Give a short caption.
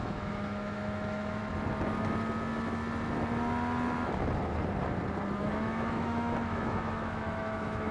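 Yamaha snowmobile engine running hard at speed, its pitch sagging and recovering several times as the throttle eases and opens again.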